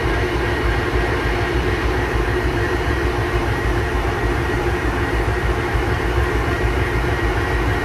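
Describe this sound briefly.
A steady mechanical drone with a constant low rumble and two held tones, unchanging in pitch and level throughout.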